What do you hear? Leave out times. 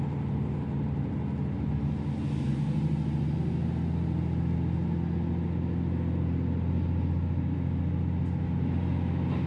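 A KiHa 75 diesel railcar running into a station, its noise building. After a sudden cut, the same railcar is heard from just behind the driver's cab, its Cummins diesel engines pulling hard with a steady low hum that slowly rises in pitch as it accelerates.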